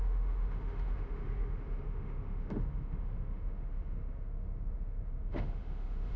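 Volvo C70 retractable hardtop finishing its lowering cycle: the roof mechanism runs with a steady hum as the boot lid closes over the stowed roof. Two sharp clicks come about three and five and a half seconds in.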